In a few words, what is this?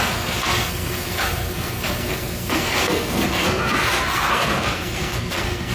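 wiping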